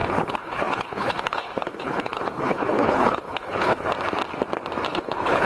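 Many fireworks and firecrackers going off at once at a distance: a continuous din of overlapping crackles and pops.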